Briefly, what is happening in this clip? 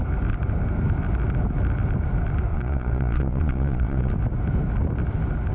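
Steady rush of wind buffeting a bike-mounted action camera's microphone while riding a road bike, mixed with the bike's running noise on the road and a few light knocks.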